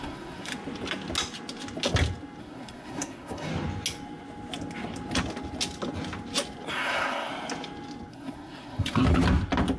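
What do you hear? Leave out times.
Hood latch parts of a car, metal and plastic, being handled and fitted by hand: scattered clicks and clinks.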